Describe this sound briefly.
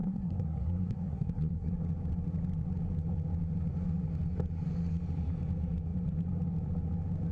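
Steady low rumble of wind and road vibration on a bicycle-mounted camera while riding, with city traffic mixed in.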